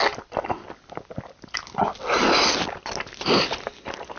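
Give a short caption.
Close-miked eating of carbonara Buldak stir-fried instant noodles.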